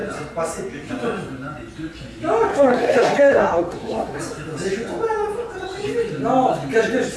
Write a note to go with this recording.
Living in a longhouse, my bother has funny neighbours. It's a motivated team of poker players. They play very often, sometimes win a lot but also sometimes loose very much ! On this quiet evening, they are discussing in their home.